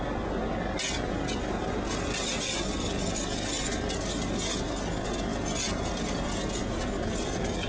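A kitten moving about, with a few short scattered rustles and clicks over a steady background hiss.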